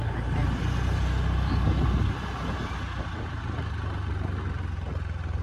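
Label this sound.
vehicle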